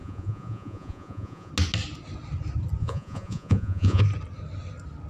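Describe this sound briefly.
A handful of sharp knocks and clicks over a faint steady hum.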